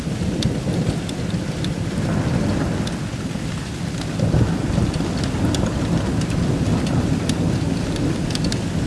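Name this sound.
thunderstorm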